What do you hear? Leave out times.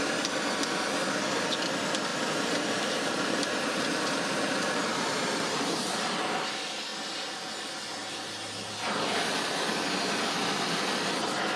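Gas torch flame hissing steadily as it heats a steel flywheel rotor.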